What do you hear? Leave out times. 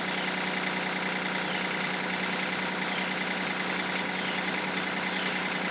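A steady mechanical hum, as from a motor running.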